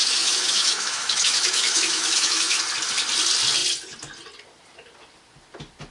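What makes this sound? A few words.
water tap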